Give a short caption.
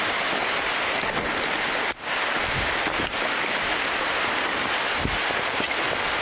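Steady rushing of falling water in a cave shaft.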